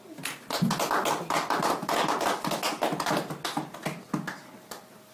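A small audience applauding: a dense patter of hand claps starts about half a second in and thins out and dies away after about four seconds.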